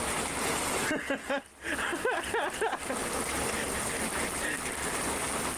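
Heavy rain pouring down steadily onto pavement, with a few short, indistinct vocal sounds between about a half and two and a half seconds in.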